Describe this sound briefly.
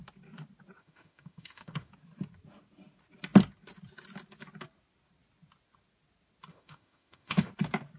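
Hands working the wiring inside an Anchor Liberty portable PA speaker cabinet and unplugging its plastic power connectors: irregular clicks, knocks and rattles.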